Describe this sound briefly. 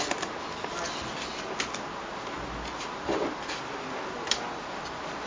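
Handling noise.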